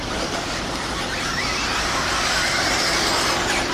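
Several 1/8-scale electric off-road buggies racing on a dirt track: a steady rush of noise, with faint electric-motor whines rising in pitch now and then as cars accelerate.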